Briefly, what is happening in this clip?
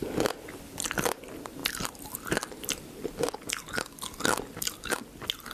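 Close-miked eating of marinated raw crab: rapid, irregular crunching and wet chewing as the crab shell and meat are bitten and chewed.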